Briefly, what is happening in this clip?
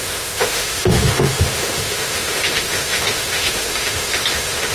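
Handling knocks from a switched-off Bosch multi-tool being set down on a wooden workbench.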